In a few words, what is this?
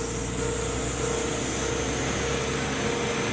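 diesel railcar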